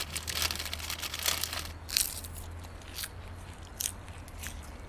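A person chewing with loud, close-up crunching: a dense run of crunches for about the first two seconds, then a few separate crunches.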